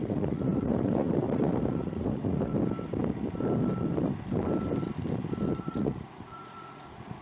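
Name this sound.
bus backup alarm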